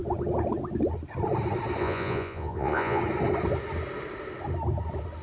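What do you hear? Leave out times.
Milk gurgling and bubbling as air is blown into it through a drinking straw.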